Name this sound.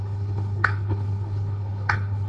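clicks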